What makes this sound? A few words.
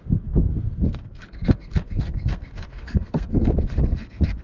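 fish scaling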